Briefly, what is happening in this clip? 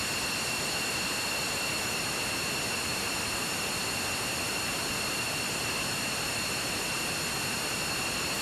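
F-15E Strike Eagle jet engines running at idle: a steady rushing hiss with a high-pitched whine that holds on one pitch throughout.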